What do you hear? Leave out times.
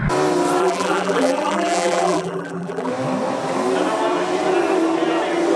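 Speedway sidecar engines racing on a dirt track. For most of the stretch one engine is heard up close, heavy and rumbling, its pitch rising on the straights and falling into the turns over and over.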